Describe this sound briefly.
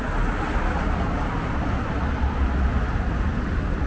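Steady city traffic noise: cars and trucks passing on a wide road, with a heavy low rumble.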